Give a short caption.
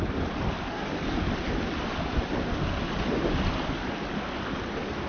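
Wind buffeting the camera microphone: a continuous rushing noise.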